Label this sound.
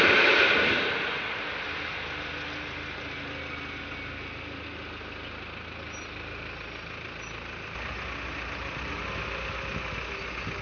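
train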